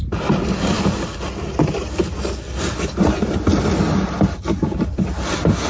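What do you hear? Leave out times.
Cardboard box being handled and tugged open.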